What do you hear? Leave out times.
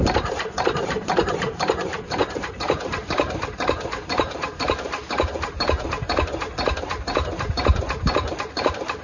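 1947 Lister CS 6/1 single-cylinder diesel stationary engine running slowly and steadily at about 250 rpm, with an even rhythmic beat.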